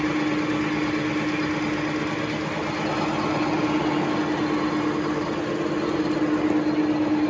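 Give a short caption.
High-speed two-colour napkin paper making machine running at about 1080 sheets a minute: a steady mechanical hum with one constant drone over a fast, even rattle.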